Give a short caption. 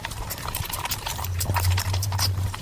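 Close-miked ASMR eating: wet chewing and lip-smacking on oily mutton curry and rice, with many sharp, irregular mouth clicks throughout.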